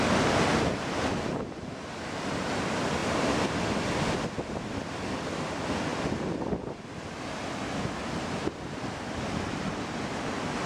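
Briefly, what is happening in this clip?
Waterfall pouring down a rock face into a churning pool: a steady rush of falling water, dipping briefly in level now and then.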